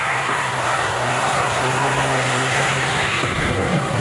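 JAC T8 pickup truck driving through deep snow and passing close by: a steady engine note under load with tyres churning snow, the noise swelling as it approaches and dropping away suddenly just after it passes, near the end.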